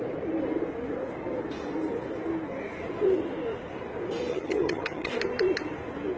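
A flock of domestic pigeons cooing, with many low, wavering coos overlapping all the way through. A few sharp clicks come in the second half, and a loud knock falls right at the end.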